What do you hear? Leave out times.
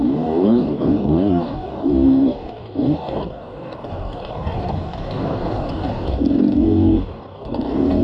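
Beta Xtrainer two-stroke dirt bike engine revving hard under load, its pitch climbing steeply and dropping away several times as the throttle is opened and shut.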